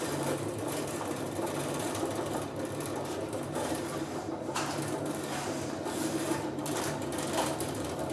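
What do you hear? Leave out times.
Motorized drain-cleaning machine running steadily, its spinning spiral steel cable turning and rattling inside a floor drain to clear a clog, with a few sharp knocks along the way.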